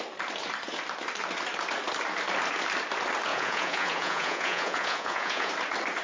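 A small crowd of onlookers applauding a completed heavy powerlifting squat, with dense clapping throughout.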